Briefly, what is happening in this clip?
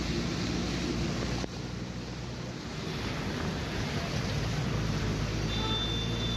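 Engine of the vehicle carrying the recorder, running and slowly rising and falling in pitch as it drives, under a steady hiss of rain, wet road and wind.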